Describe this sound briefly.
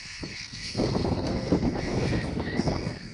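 A large nesting colony of gulls calling without pause: a dense chorus of many overlapping harsh cries. Wind buffets the microphone in gusts underneath.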